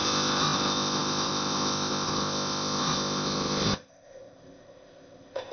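MIG welding arc on 1/16-inch thin-wall mild steel square tubing, running steadily through a short weld run and cutting off about three and a half seconds in. A couple of faint clicks follow near the end.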